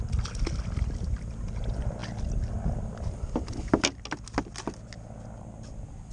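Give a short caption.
Wind rumbling on the microphone over the wash of sea water around a sit-on-top kayak.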